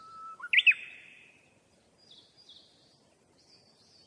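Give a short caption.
A small bird chirping.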